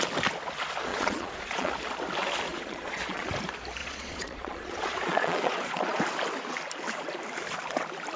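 Shallow stream rushing steadily over a rocky riffle, with wind buffeting the microphone for a couple of seconds midway and a scattering of small clicks.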